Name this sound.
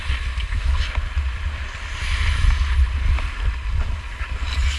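ice skates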